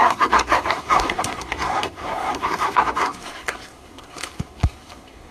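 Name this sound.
beeswax foundation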